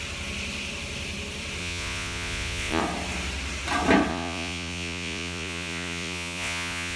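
Steady hum and hiss of workshop machinery running, with two short, louder sounds about two and a half and three and a half seconds in.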